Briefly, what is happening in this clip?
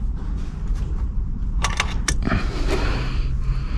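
Metal hand tools clinking, clicking and scraping in a run of sharp knocks, as a wrench works at a seized fuel line fitting.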